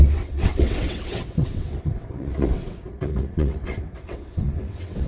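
Hands rummaging up inside a school bus's ceiling panel for a cable, making irregular knocks, bumps and rustles, with a sharp thump about a fifth of a second in.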